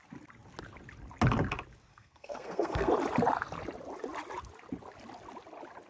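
Knocks and handling noise on a fishing kayak: a sharp thump about a second in, then a couple of seconds of irregular clattering and rustling.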